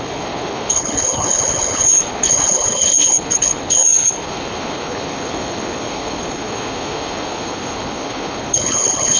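A dog whistle blown in a series of high, steady blasts: two long ones, then a few short pips, the last sliding down in pitch, and after a pause of about four seconds one more long blast and a short one. It is a recall signal calling the malamutes back.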